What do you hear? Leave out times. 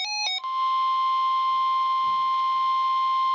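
Handheld NOAA weather radio sounding a warning alert through its speaker.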